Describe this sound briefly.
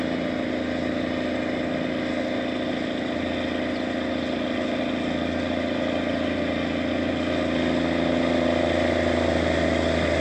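Engine of the Lakeland Queen sternwheel paddle boat running steadily.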